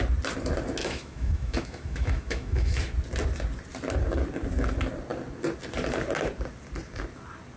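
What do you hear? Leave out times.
A plastic ball batted by a cat's paw clicking and rolling around the plastic track of a circular cat toy, with irregular clicks and knocks over a low rolling rumble.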